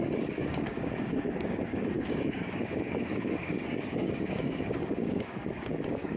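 Wind buffeting the microphone of a rider on the move: a continuous rough, fluttering rumble.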